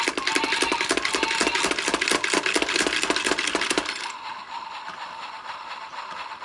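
Bolz pump-action spinning top: the plunger is pumped hard with a rapid ratcheting clatter for about four and a half seconds. Then the top spins free with a steady whirr, and near the end its humming chord of several steady tones starts up.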